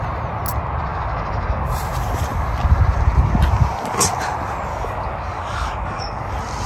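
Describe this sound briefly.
Outdoor ambience: an irregular low rumble of wind on the microphone over a steady background hum.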